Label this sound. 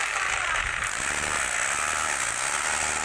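power tool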